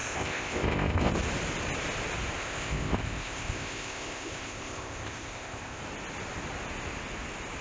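Surf washing in over a shallow sandy beach, with steady wind buffeting the microphone.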